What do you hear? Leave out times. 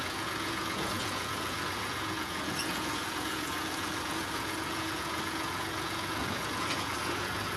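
Farm tractor's diesel engine running steadily as the tractor drives along a dirt track, heard from the driver's seat.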